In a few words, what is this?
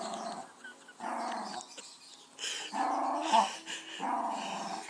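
dog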